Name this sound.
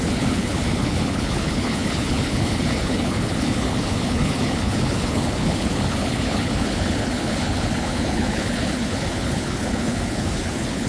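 waterfall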